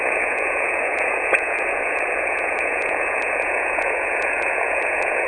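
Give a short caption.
Shortwave receiver hiss and static on the 14.325 MHz amateur radio frequency, an open single-sideband channel with nobody transmitting: a steady hiss with a few faint clicks here and there.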